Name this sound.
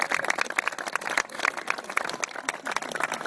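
applause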